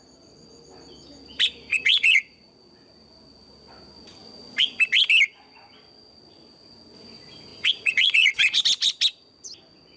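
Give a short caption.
Red-whiskered bulbul singing.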